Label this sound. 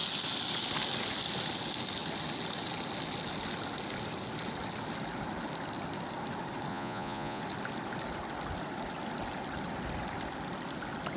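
stream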